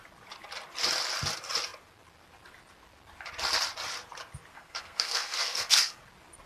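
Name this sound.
packaging rustling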